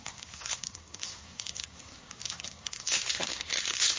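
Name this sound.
foil wrapper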